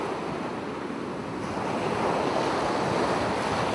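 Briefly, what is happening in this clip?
Ocean waves washing.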